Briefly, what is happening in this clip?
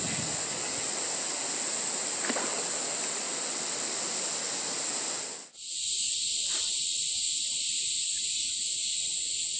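Cicadas droning in a steady, high-pitched chorus.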